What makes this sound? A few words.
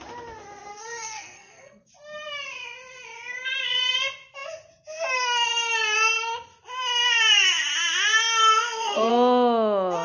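baby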